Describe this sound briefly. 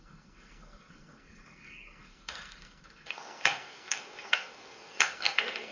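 Close-up handling sounds of bass guitar maintenance.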